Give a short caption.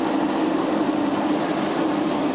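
Kreuzmayr KEP 650 fruit de-stoning/passing machine running steadily while processing blueberries: a continuous mechanical hum from its 4 kW electric drive, elevator conveyor and passing rotor, with no change in load.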